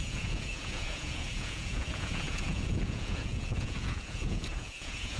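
Wind buffeting the onboard camera's microphone as an Intense Tracer mountain bike descends a dirt trail, with a steady hiss and rumble from the rolling tyres and short knocks and rattles as the bike goes over bumps and ruts.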